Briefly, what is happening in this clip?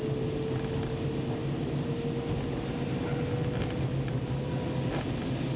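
Inside a KiHa 40 diesel railcar pulling away from a station.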